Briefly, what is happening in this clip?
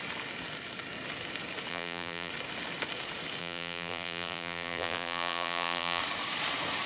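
Ground beef and diced onions frying in hot avocado oil in a pot: a steady sizzling hiss with scattered small pops.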